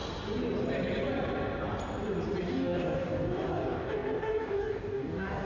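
Badminton rally in a large hall: several sharp racket-on-shuttlecock hits, with footwork and players' voices on the court between them.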